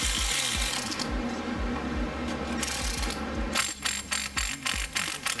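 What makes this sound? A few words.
cordless ratchet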